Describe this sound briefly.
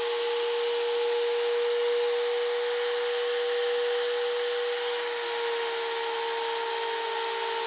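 Compact router running at high speed with a steady high whine while its bit cuts a radius into a wooden block; the pitch dips slightly a few times as it cuts.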